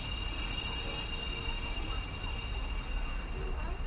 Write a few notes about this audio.
In front of the checkout counter, Binaural recording, Zoom H6+ Soundman OKM II